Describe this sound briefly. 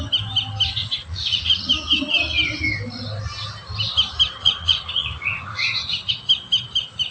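Small songbirds chirping and trilling.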